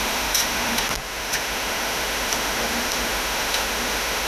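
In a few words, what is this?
eating noodles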